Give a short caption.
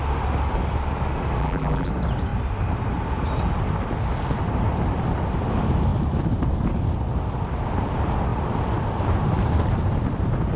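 A car driving along at steady speed, heard from a camera mounted on its outside: wind buffeting the microphone over a constant low rumble of road and engine noise.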